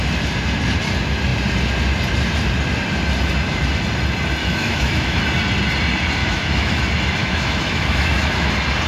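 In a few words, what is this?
freight train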